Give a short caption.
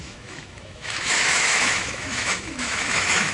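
Dry fallen leaves rustling and crunching as a kitten pounces and scrambles through a leaf pile.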